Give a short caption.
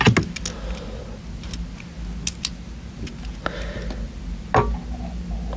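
A few scattered clicks and knocks from small objects being handled.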